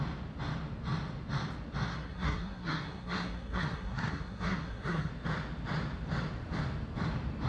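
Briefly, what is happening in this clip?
Reading & Northern 425's 4-6-2 Pacific steam locomotive chuffing in a fast, even rhythm as it pulls its train.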